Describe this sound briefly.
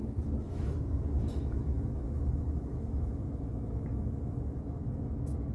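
MEI hydraulic elevator car moving off downward.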